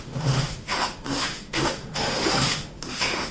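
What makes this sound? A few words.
spatula stirring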